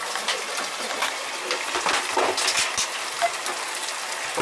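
Chopped cabbage sizzling in hot oil in a frying pan as it is tipped in and stirred, with a wooden spatula clacking and scraping against the bowl and pan several times.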